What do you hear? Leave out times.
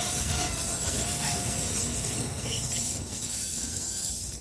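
JR Kyushu 811 series electric multiple unit running close by while slowing to arrive at the station: a steady rumble of wheels on rails, with a motor whine that falls slowly in pitch as it slows and thin high squeals from the wheels.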